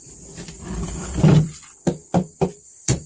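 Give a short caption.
Hands handling a large hollow plastic skull prop.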